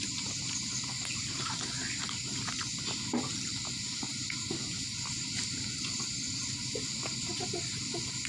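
Close-up eating sounds: roti being torn and chewed with semolina, with scattered soft clicks and one sharp click about three seconds in, over a steady high hiss.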